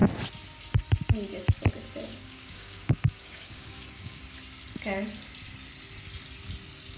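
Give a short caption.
Handling noise from a tablet held close to its microphone.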